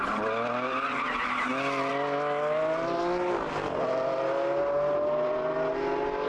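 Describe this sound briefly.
Ferrari Enzo's V12 engine revving hard through the gears, its pitch climbing and dropping back at each upshift.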